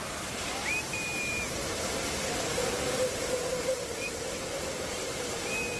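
Firework fountains spraying sparks with a loud steady hiss. Several short high whistles cut in, and a lower whistle grows and rises slightly near the end.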